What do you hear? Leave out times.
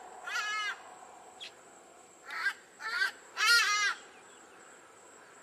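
A pair of trumpeter hornbills calling as they fly over: a series of short calls, each a rising-and-falling note.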